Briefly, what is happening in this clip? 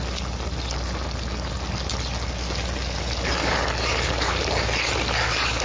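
Wooden spoon stirring cauliflower curry in a steel kadai over a wood fire, with frequent light knocks and scrapes against the pan and a soft sizzle.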